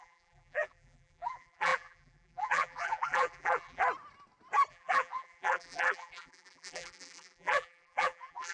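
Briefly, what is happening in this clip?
A small dog barking in short, sharp, high barks while it runs an agility course with its handler. After a few spaced barks.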